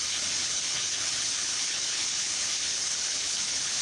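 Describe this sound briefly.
Steady hiss of water spraying during garden watering.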